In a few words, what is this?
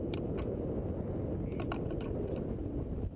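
wind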